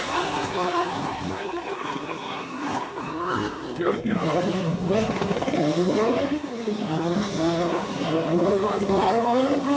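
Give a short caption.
Burnouts: engines held at high revs with tyres spinning and squealing on the road, the engine pitch wavering up and down.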